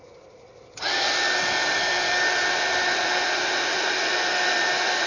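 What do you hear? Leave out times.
Small 300 W hot air gun running, its fan blowing a steady hiss with a thin high whine.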